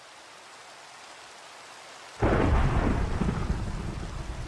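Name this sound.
thunderstorm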